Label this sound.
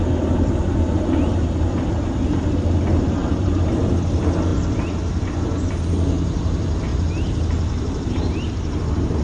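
engine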